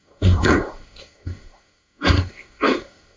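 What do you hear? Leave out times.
Kitchen knife cutting raw potatoes into wedges on a wooden cutting board: about nine sharp knocks of the blade against the board at uneven intervals.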